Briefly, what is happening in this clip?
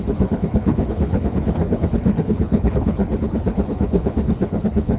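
Narrow-gauge steam locomotive hauling its train, heard from on board: a loud, fast, regular clatter of running gear and wheels on rail.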